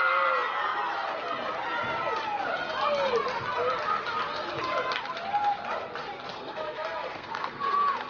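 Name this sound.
crowd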